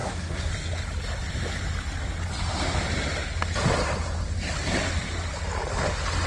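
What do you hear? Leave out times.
Small sea waves breaking and washing up on a sandy shore.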